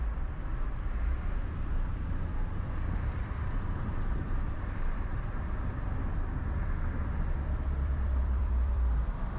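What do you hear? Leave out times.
Renault Kangoo van's 1.4-litre petrol engine and road noise while driving: a steady low drone whose pitch steps up and down a few times as the engine speed changes.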